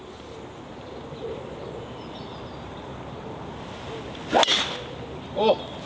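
A golf driver striking a teed ball: one sharp crack at impact, nearly four and a half seconds in.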